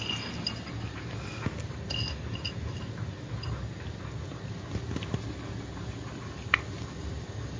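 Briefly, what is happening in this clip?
Walnut kernels and bits of shell being picked over on a ceramic plate, with small light clinks on the plate.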